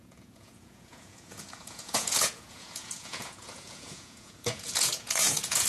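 Packaging being torn off by hand: tape ripping and plastic wrapping crinkling. There is a short loud burst about two seconds in, then a run of louder rips and rustles from about four and a half seconds in.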